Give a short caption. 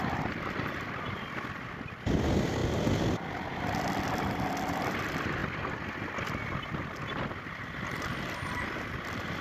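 On-board sound of a motorcycle riding in city traffic: the bike's engine mixed with a rushing noise of road and wind, changing abruptly a few times.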